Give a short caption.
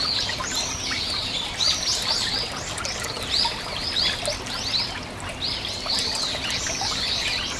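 Shallow stream trickling and splashing over mossy rocks, with many birds chirping and singing continually over it in quick, high chirps.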